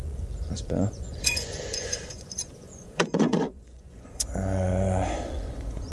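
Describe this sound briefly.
Power tools and metal parts being handled in a plastic tool case, with a short run of light metal clinks, over a low rumble.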